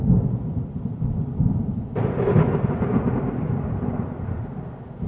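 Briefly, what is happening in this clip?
Rolling thunder with rain.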